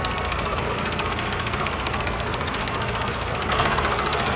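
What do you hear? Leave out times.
Vintage tractor engines running steadily under load while ploughing, with a rapid even firing beat.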